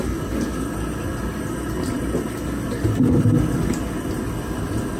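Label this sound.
water tap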